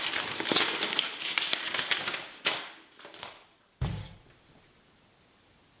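A sheet of paper rustling and crackling as it is handled and put down, fading out with a few separate crinkles around two and a half seconds in. About three and a half seconds in there is one soft thud, followed by quiet room tone.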